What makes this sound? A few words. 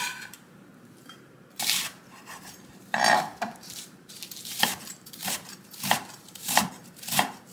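knife chopping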